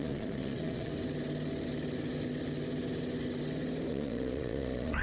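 Small boat's outboard motor running steadily under way, its pitch creeping up a little near the end. Just before the end the sound cuts abruptly to something louder with a wavering high tone.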